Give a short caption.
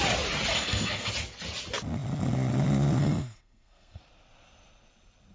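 A dog snoring.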